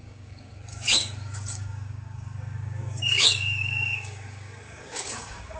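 Caged Javan myna giving two loud, harsh calls about two seconds apart, each sweeping down in pitch, the second ending in a short held whistle, over a low steady hum.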